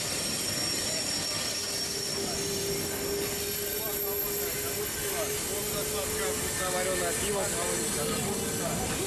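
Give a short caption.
Freight train of open wagons rolling past close by: a steady, loud rumble and clatter of wheels on rails.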